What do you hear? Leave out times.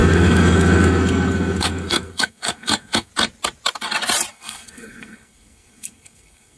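Miniature working toy oven switched on: one short steady beep.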